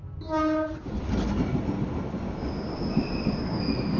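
Train horn giving one short blast, followed by the rumble of a passenger train running, with a high-pitched wheel squeal joining in from about halfway through.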